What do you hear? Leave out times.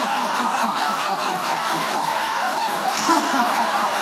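A large group of men, women and children laughing heartily together on cue in a laughter-yoga exercise: many overlapping voices in continuous guffawing laughter.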